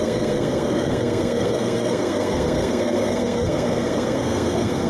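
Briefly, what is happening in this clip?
Great Orme Tramway's cable-hauled tramcar climbing the line: a steady rushing noise that holds an even level as the car draws up and passes close.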